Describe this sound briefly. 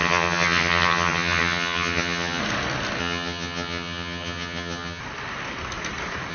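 H0-scale model AVE 103 high-speed train running over sectional model track.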